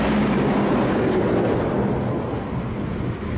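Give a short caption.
Heavy diesel trucks, a UD Trucks lorry and a fuel tanker among them, driving past one after another: engine and tyre noise swelling and fading with each pass, with a deep engine drone as the first truck goes by.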